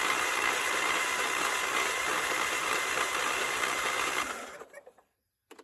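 Electric starter cranking a 26 hp Briggs & Stratton Intek V-twin engine. It spins up with a rising whine, turns over steadily for about five seconds, then winds down. The once-seized engine now turns freely. A brief click follows near the end.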